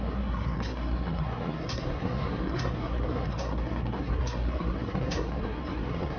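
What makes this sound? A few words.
diesel locomotive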